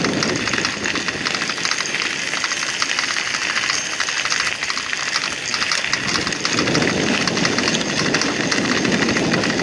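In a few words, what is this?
bicycle tyres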